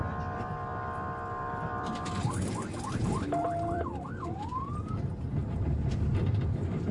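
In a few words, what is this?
police siren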